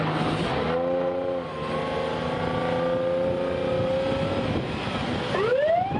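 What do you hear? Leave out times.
Fire engine on an emergency run.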